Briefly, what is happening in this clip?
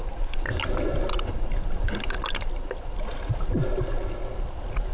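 Sea water sloshing and gurgling around a camera held just below the surface.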